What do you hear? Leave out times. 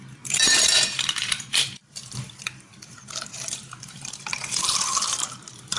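Raw-mango juice poured from a jug into two glass tumblers, with liquid splashing and clinks of ice and glass.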